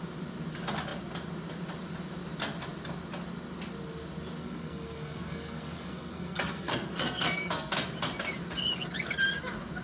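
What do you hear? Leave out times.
Volvo EC210B long-reach excavator running steadily while it trims a soil slope, with a hydraulic whine coming and going.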